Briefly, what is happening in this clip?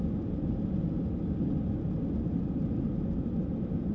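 Airbus A321's CFM56 jet engines running steadily at full takeoff thrust, heard inside the cabin over the wing, along with the rumble of the takeoff roll down the runway.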